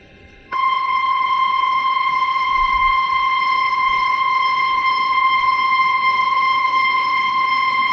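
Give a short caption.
Emergency Alert System attention signal: a single steady tone.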